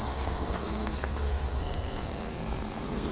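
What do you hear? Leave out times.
Honeybees buzzing as they fly around a hive entrance.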